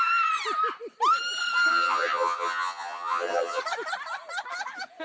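A girl screaming twice, two long high-pitched screams each held for about a second, followed by quick repeated shrieks and laughter.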